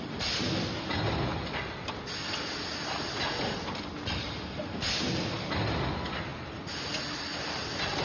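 Plastic thermoforming machine cycling: air hissing in two long spells, each with a heavy thud of the forming press, about a second in and again about five and a half seconds in.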